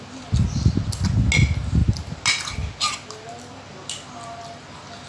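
Metal spoons and forks clinking against ceramic plates of noodles, a few sharp clinks, over a stretch of low muffled thumping in the first half.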